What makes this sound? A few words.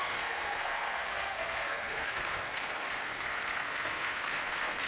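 audience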